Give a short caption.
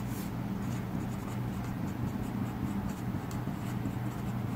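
Marker pen writing capital letters on paper: faint short scratches of the tip over a low steady hum.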